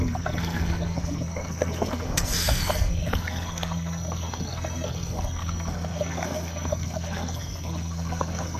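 Kayak paddling on calm water: the paddle dips and drips with small splashes. A sharp knock followed by a brief splash comes about two and a half seconds in, over a steady faint high tone.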